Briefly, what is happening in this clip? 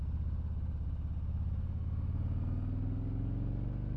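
Harley-Davidson Road Glide's V-twin engine running under way, heard from the rider's seat. Its pitch rises and falls with the throttle through the curves.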